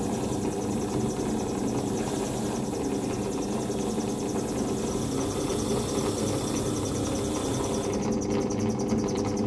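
A power tool runs steadily on the rusty pliers, a hum with a harsh hiss over it. The hiss stops about eight seconds in, and the hum carries on briefly before it fades out near the end.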